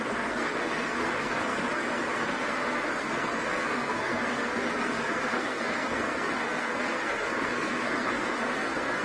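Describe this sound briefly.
Steady rush of a small waterfall and the mountain creek below it, an even splashing hiss with no breaks.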